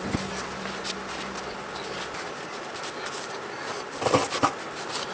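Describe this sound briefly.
Copper boiler parts being set down and shuffled on a paper-towel-covered workbench: light clacks and taps.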